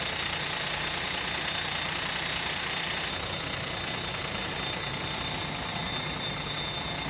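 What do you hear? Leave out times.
Level-crossing warning bell ringing steadily.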